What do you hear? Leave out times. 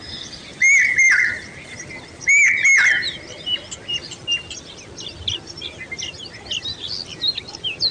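Common babbler calling at its nest.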